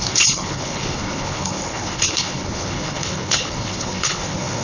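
Mustard seeds, cumin and chana dal sputtering in hot oil in a frying pan for a tadka: sparse sharp pops, about six in five seconds, over a faint steady hum.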